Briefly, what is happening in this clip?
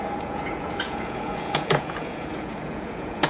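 Lovebirds chirping, played back through a laptop's speakers.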